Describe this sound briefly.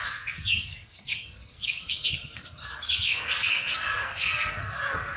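Many birds calling and chirping, with repeated harsher calls among the chirps, over a low rumble that swells and fades.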